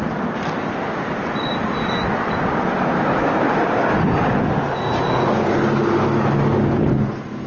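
A motor vehicle's engine and road noise growing louder, with a steady low engine note, then dropping away sharply near the end.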